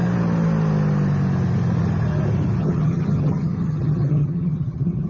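Yamaha scooter's single-cylinder four-stroke engine running through a ROB1 aftermarket stainless exhaust. The revs ease down over the first few seconds, then settle into a lower, uneven idle.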